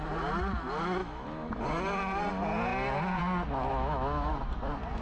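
125cc two-stroke motocross engine revving at race pace, its pitch repeatedly rising and falling with throttle and gear changes.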